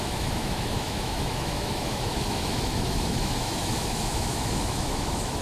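Wind buffeting the microphone as a steady low rumble over the continuous wash of surf breaking on the beach.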